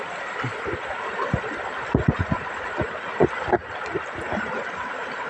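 Shallow river running over rocks in rapids: a steady rushing hiss of water, with scattered short low thumps.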